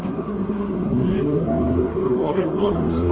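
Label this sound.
car engine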